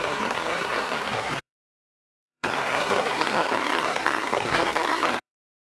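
Steady rain falling, heard in two stretches separated by about a second of dead silence, then cutting out again near the end.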